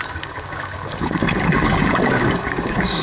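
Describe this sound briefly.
Scuba diver breathing through a regulator underwater.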